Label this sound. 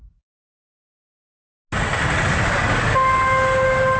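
horn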